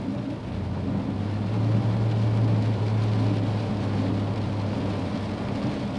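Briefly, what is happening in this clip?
Truck driving on a wet road heard from inside the cab.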